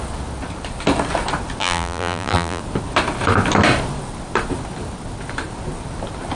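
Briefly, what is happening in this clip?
Irregular clinks and crunches of broken pottery and ceramic debris underfoot.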